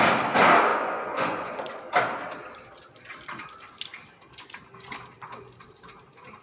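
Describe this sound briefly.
Seed rattling and rustling as it is put into a bird cage, with sharp clicks from the wire cage. It comes in two busy spells.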